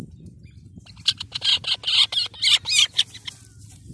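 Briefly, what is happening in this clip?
Grey francolin calling.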